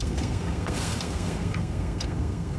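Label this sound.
clock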